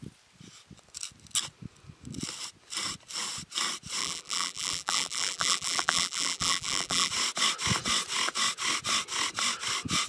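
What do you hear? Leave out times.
Bow drill at work.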